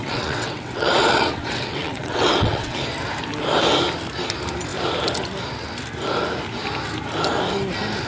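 A tired cyclist's heavy breathing while pedalling, one loud breath about every second and a quarter. A single low thump a little before two and a half seconds in.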